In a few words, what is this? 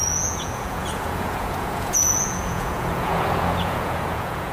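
bird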